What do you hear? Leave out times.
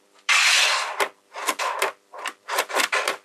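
Magnetic balls clicking as they snap together one by one.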